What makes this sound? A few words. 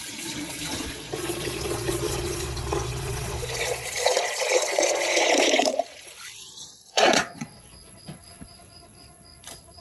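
pouring liquid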